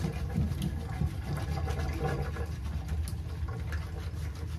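Hands scrubbing shampoo lather into a wet toy schnoodle puppy's coat: a steady wet rubbing with many small crackles.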